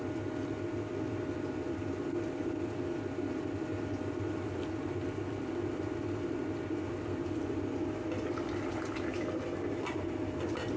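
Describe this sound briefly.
A pot of water boiling steadily with vermicelli noodles cooking in it, the noodles not yet done.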